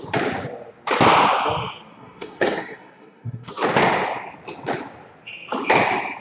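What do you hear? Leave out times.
Squash rally.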